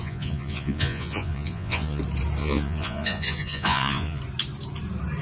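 Glass noodles (sotanghon) and chicken soup being slurped, with chopsticks and a spoon clicking again and again against the bowl; near the end, a longer slurp as broth is drunk straight from the bowl.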